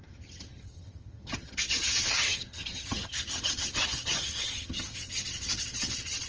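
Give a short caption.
Metal carburetor spacer block rubbed back and forth on 400-grit wet-and-dry sandpaper laid on a surface plate.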